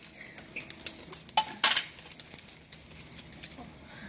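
Burning charcoal in a sheet-metal box grill crackling, with irregular sharp snaps and pops as the lumps spit sparks; the loudest pops come about a second and a half to two seconds in.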